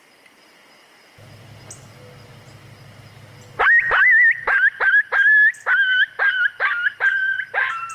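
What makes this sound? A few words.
predator call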